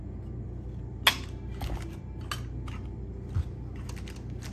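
Handling noise as a pistol is set down into a foam-lined plastic hard case: one sharp click about a second in, then a few light clicks and taps.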